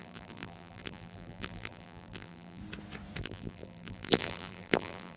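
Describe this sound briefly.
Ground-fired fireworks, with no mortar shells, sending up streaking comets and stars with a steady patter of sharp crackles and pops.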